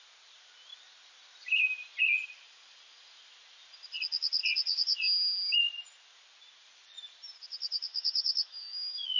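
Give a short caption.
Several songbirds singing in the morning, with overlapping chirps and short whistled phrases.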